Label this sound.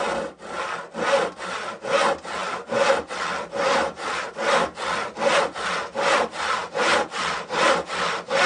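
handsaw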